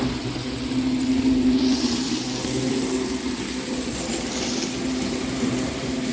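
N-scale model train running fast at throttle setting 8: the locomotive's small electric motor hums steadily as the train runs on the track. There is a single sharp click just after the start.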